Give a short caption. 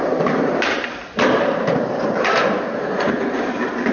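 Skateboard wheels rolling on concrete, broken by sharp clacks of the board popping and landing.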